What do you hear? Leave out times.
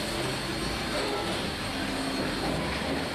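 Low, steady workshop background noise in a car-body plant: a soft rumble with faint hiss.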